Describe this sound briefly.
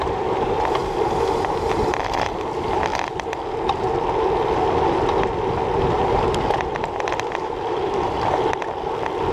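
Steady rush of wind and road noise from a camera mounted on a road racing bicycle riding at speed in a pack, with scattered small knocks and rattles from bumps in the pavement.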